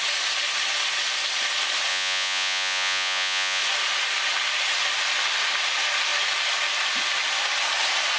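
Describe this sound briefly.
Chopped vegetables sizzling steadily in hot oil in an iron wok. In the later part, a metal spatula scrapes and taps against the pan as they are stirred.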